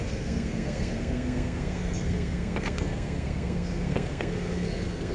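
Outdoor park ambience: a steady low hum with a few faint, short high bird chirps and light clicks.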